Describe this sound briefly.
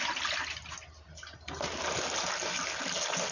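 Salt water splashes out of a plastic basin of mustard greens into a stainless steel sink.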